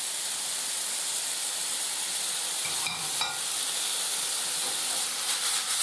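Soffritto sizzling steadily in a stainless steel frying pan as spaghetti squash strands are scraped in from a plate. A few clicks with a short metallic ring about two and a half seconds in, and near the end a quick run of strokes as the pan is shaken.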